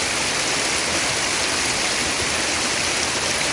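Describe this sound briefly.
A rocky stream rushing and tumbling over small cascades: a steady, unbroken rush of water.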